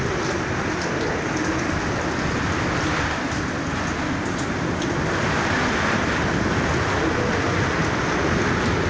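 Heavy cyclone rain and strong wind, a steady dense hiss with scattered ticks of drops striking nearby surfaces.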